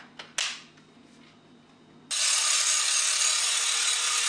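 A few light clicks and knocks. Then, about halfway through, an electric hand blender with a whisk attachment switches on and runs steadily, a motor whine under the hiss of the whisk beating egg and sugar in an enamel bowl.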